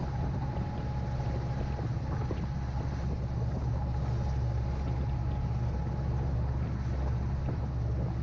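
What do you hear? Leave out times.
Wind and waves rushing past a sailboat under way, with wind buffeting the microphone.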